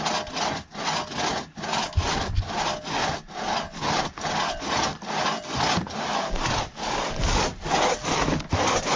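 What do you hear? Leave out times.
Crosscut saw bucking through a large downed log, with steady back-and-forth strokes of steel teeth rasping through the wood.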